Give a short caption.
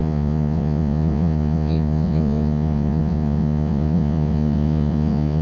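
Cabin drone of a 2010 Nova Bus LFS city bus idling while stopped: a steady, unchanging low hum.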